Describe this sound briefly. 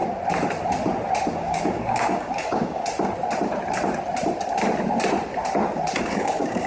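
Jump rope skipping on a concrete floor.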